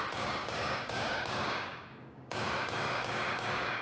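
Hammer striking a metal seal-installer driver to seat a front main seal into a stamped-steel timing chain cover. There are two runs of quick blows, about three a second, with a short pause about two seconds in, and each blow rings.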